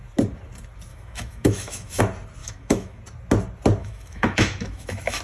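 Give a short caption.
About ten sharp taps and short scrapes, irregularly spaced: a plastic applicator block being pressed and rubbed over a screen-protector film sheet laid on a cutting plotter's mat on a hard counter.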